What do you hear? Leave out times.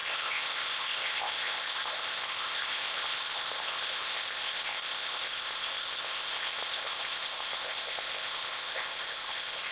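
Unsmoked back bacon rashers frying in a carbon steel pan: a steady sizzle with fine crackles and spits throughout.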